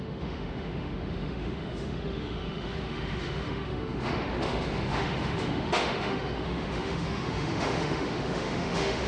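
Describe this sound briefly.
New York City subway train in motion: a steady rumble of wheels on the rails.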